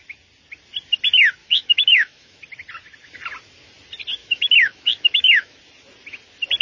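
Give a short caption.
A small songbird calling over and over.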